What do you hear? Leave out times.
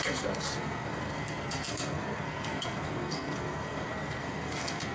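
Metal spoon stirring in an aluminium pot of carrots in tomato sauce, clinking and scraping against the pot.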